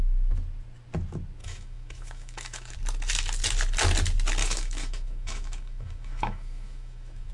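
A foil wrapper on a 2024 Topps Series 1 hobby pack of baseball cards being torn open by hand. The crinkling rip lasts a few seconds and is loudest about three and a half seconds in, with a few light clicks from card handling before and after it.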